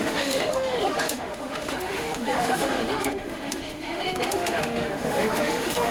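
Several people talking at once in a crowd, with a few sharp clicks scattered through.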